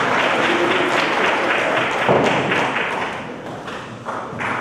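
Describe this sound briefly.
Audience applauding.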